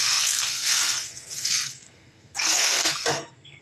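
Slotted steel spatula stirring a kadai full of dry, crisp puffed rice (mamra) with broken papad and sev: a dry rustling crunch in two spells. The first lasts about two seconds, and a shorter one comes about two and a half seconds in.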